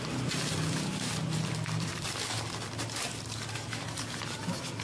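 Paper wrapping of a small parcel crinkling and rustling in the hands as it is turned and squeezed, with short crackles throughout.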